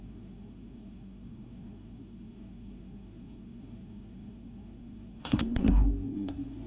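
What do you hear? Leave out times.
A steady electrical hum made of several even tones.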